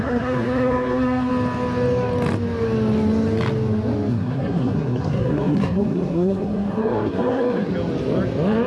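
Motorcycle engines revving during stunt riding: one engine held steady at high revs for about four seconds, then quick rises and falls in pitch as the throttle is worked. A crowd talks underneath.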